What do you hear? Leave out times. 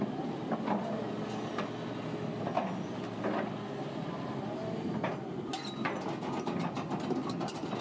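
A 2013 Doosan DX300LC-3 excavator's six-cylinder diesel running steadily as the boom, arm and bucket are worked, with repeated metal clanks and knocks from the bucket and linkage.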